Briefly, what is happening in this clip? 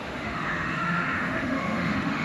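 Park crowd voices and shouts over a low rumble from a steel roller-coaster train running along its track.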